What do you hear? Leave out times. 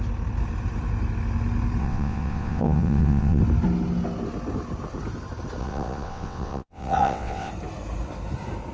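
JCB 3DX backhoe loader diesel engines running and working their hydraulic arms while digging a pipeline trench and handling pipe, heard across several cuts.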